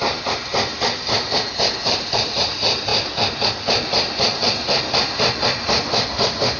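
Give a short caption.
USA Transportation Corps S160 2-8-0 steam locomotive working a passenger train towards the listener, its exhaust beating in a fast, even rhythm over a constant hiss of steam, growing steadily louder as it approaches.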